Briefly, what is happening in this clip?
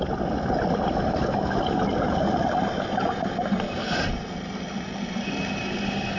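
Scuba regulator breathing heard underwater on the camera: rushing bubble noise from exhalations that swells and fades in long breaths.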